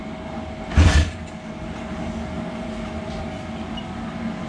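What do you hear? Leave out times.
The freshly rebuilt big-bore four-stroke single of a 2019 SSR 170TX pit bike (62 mm kit, PE28 carburetor) idles steadily on its first start after the rebuild.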